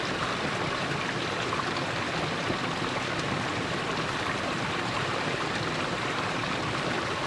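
Water of a small stream running over rocks: a steady, even rush with no let-up.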